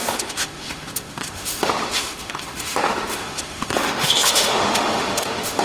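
Tennis rally: a ball struck back and forth with racquets, five sharp pops about one to two seconds apart, with faint shoe scuffs on the hard court between them.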